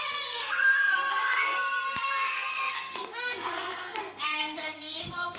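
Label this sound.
children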